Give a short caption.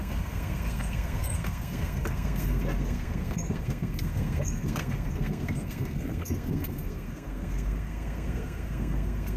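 Jeep Wrangler driving along a bumpy dirt track: a steady low rumble of engine and road noise, with scattered knocks and rattles.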